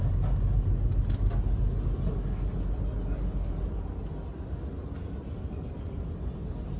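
Houseboat engine running as the boat cruises: a steady low rumble that eases off about halfway through, with a few light clicks.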